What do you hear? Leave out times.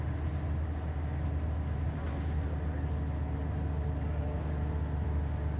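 Scania single-decker bus under way, heard from inside the passenger cabin: a steady, loud engine and road drone.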